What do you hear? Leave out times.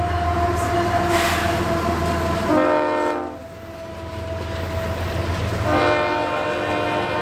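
CSX freight train's diesel locomotive horn sounding long, long, short, long, the grade-crossing signal, over the heavy rumble of the diesel engines. After the last blast the loaded cars roll past with a steady rumble and clicking of wheels over the rail joints.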